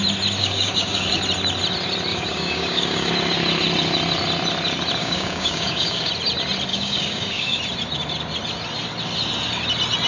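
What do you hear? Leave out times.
Dense, continuous chatter of a large roosting flock of blackbirds (tordos) calling together as they settle into a tree at dusk.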